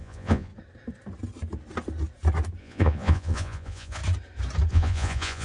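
Molded plastic sump basin lid being set down and shifted into place over the pit: a scattered string of light knocks, taps and scrapes, with a louder bump near the end.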